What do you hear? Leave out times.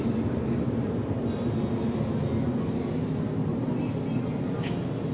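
LTS infrared kerosene space heater running: the steady, even low rumble of its fan-driven burner.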